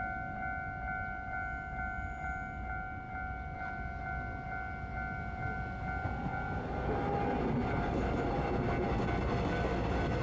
中興路三段, 五結鄉四結村 - Close to the track
At railroad crossing, Close to the track, Traffic Sound, Trains traveling through
Zoom H6 MS+ Rode NT4